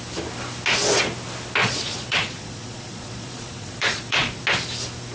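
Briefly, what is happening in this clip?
Chalk writing on a blackboard: a string of sharp, irregular taps and short scratches as the stick strikes and drags across the board.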